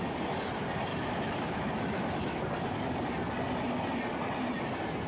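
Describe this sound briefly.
WAP-7 electric locomotive approaching with rising rail noise.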